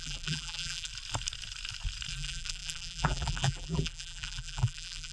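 Underwater ambience picked up by a camera in its housing: a steady crackling hiss full of fine ticks, with a few dull low thumps about three to four seconds in and again near five seconds.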